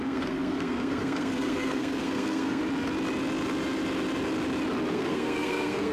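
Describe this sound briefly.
Superbike engines running, several at different pitches, mostly steady.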